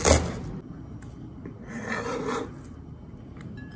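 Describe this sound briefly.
Knife chopping Chinese chives on a plastic cutting board.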